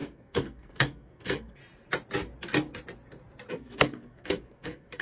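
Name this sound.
plastic containers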